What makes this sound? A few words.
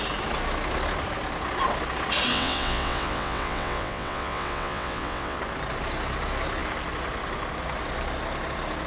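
lorry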